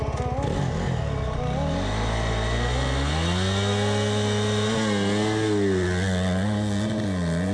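Motocross dirt bike engine pulling away. It starts at a low, pulsing run, revs up over a couple of seconds, then runs hard with its pitch rising and dipping several times as the throttle is worked.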